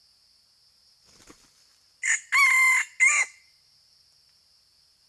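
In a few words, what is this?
junglefowl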